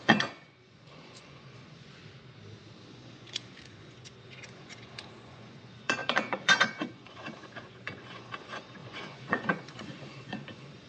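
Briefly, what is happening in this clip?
Irregular metallic clicks and clinks of intake-grate bolts and a hand tool as the bolts are threaded in by hand under a jet ski hull, in a few short clusters, with a steady low hum between them.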